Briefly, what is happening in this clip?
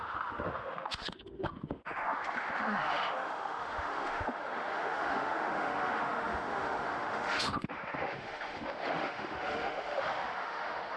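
Rushing, splashing whitewater as a surfboard rides a small wave, with wind buffeting the microphone and a few sharp knocks.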